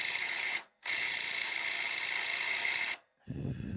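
Cordless power tool spinning a socket on the mower deck's idler tensioner stud, run in two long bursts of about one and two seconds with a short break between. A shorter, lower-pitched burst follows near the end.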